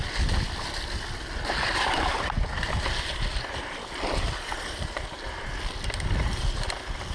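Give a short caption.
Wind buffeting the camera's microphone as a mountain bike rides fast over a forest dirt track, with the rumble and rattle of the bike over the rough ground.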